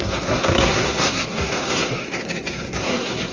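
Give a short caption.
A person chewing a mouthful of Subway wrap with the mouth closed, with small wet clicks and smacks, faint throughout. A faint steady low hum sits underneath.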